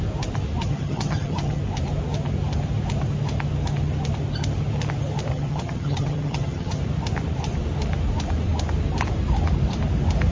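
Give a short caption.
Rope skipping on brick paving.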